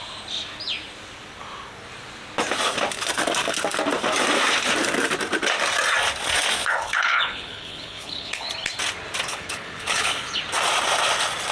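A metal tin's lid worked off, then lumps of homemade wood charcoal clinking and crunching against one another and the tin as they are handled, starting about two and a half seconds in with sharp clicks scattered through.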